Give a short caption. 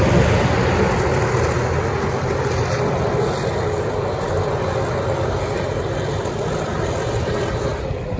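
Y class diesel shunting locomotive running as it hauls passenger carriages away, with the rumble of wheels on the track. The sound fades steadily as the train pulls away.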